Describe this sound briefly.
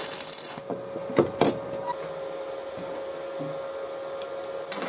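Stick (arc) welding: the electrode crackling and hissing as it burns along a steel joint.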